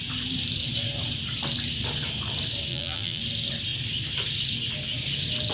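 Steady background chirring of insects, with a few faint clicks.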